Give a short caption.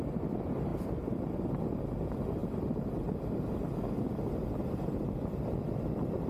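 Triumph Tiger motorcycle ridden at a steady pace: a continuous low rush of wind on the microphone, with engine and road noise underneath, level throughout.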